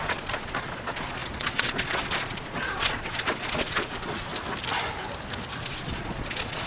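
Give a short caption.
Dense, irregular crackling and rustling made of many small clicks and scrapes.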